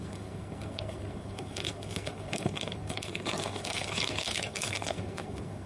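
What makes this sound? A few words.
plastic bag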